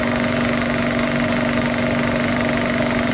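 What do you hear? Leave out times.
Film projector running: a steady mechanical clatter with a constant hum that never changes, even across a cut in the picture.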